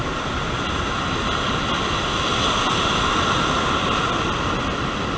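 Rough surf breaking offshore and washing up onto the sand, a steady rushing that swells a little in the middle.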